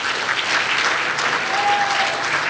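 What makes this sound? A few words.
audience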